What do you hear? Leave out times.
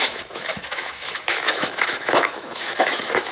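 Cardboard product packaging being handled and pulled off a rubber dog ball: irregular scratchy rustling, tearing and sharp snaps.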